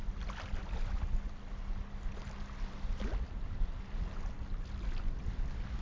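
A boat's engine droning low and steady, with river water rushing and splashing past the hull and wind rumbling on the microphone. A steady hum in the drone fades out a little past halfway.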